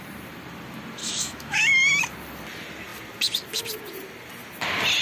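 Hungry stray cats meowing for food: one wavering meow about two seconds in, then a louder, rougher call near the end.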